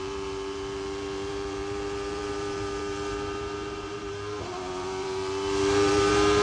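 Racing car engine note held at a steady high pitch, dipping briefly and recovering about four and a half seconds in, then swelling with a rush of noise near the end.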